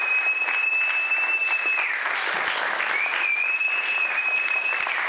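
Strong wind rushing loudly with a thin high whistle that holds steady, slides down and drops out about one and a half seconds in, returns a second later, and falls away again near the end.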